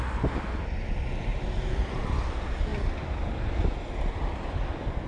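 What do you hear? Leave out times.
Road traffic noise over a steady low rumble, with a few brief knocks.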